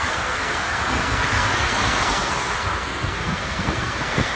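Steady street traffic noise: a Škoda 15T low-floor tram rolling past and away, then a car driving by. Wind buffets the microphone, and the hiss eases a little past halfway.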